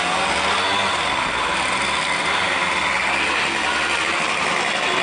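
Motorcycle engines running as bikes ride along a snowy road, with a buzzing engine note growing louder near the end.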